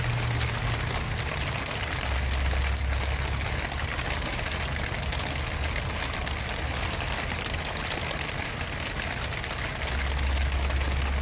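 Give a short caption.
Steady rain falling.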